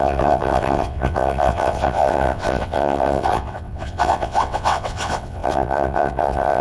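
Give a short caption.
Hands rubbing and squeezing a filled latex balloon: a rapid, uneven rubbery rasping that comes in waves.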